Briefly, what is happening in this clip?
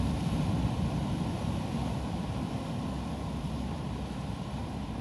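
Sea waves breaking on a rocky shore: a continuous rush of surf that swells and eases gently.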